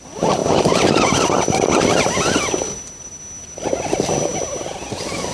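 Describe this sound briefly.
Radio-controlled Axial Wraith rock crawler's brushless electric motor and geared drivetrain whirring in stop-start bursts as it is throttled up a rocky dirt trail, with its tyres scrabbling over rock and leaves.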